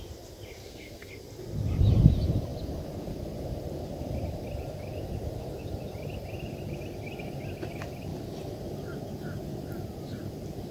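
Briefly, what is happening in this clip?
Birds calling in rapid runs of short high notes over a steady low background noise.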